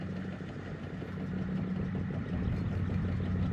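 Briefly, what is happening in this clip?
Single-cylinder diesel engine of a Kubota two-wheel walking tractor running steadily under load, its wheels bogged in deep mud as it pulls a loaded rice cart.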